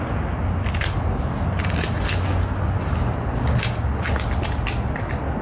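Scattered, irregular sharp crackles and clicks of dry leaves and twigs being disturbed as small dogs nose about on the ground, over a steady low hum.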